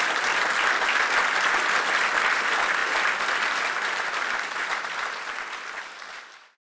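Audience applauding steadily, easing off slightly before cutting off suddenly about seven seconds in.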